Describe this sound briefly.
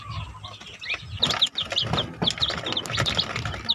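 Newly hatched chicks peeping.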